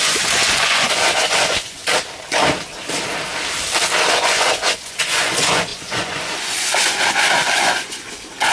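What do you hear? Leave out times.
Metal shovel blade scraping and crunching into a heap of crushed stone and gravel, stroke after stroke at an uneven pace.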